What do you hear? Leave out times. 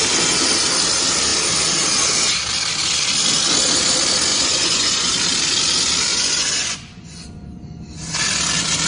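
Compressed-air underbody coating gun spraying a textured body coating from a screw-on can.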